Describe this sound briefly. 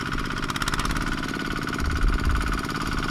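Single-cylinder diesel engines of two-wheel walking tractors running steadily under load as they haul trailers of rice sacks through the field.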